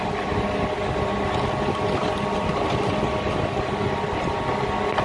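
A steady machine hum in the background, with light handling noises as fridge wiring is tied up by hand, and a sharp click near the end.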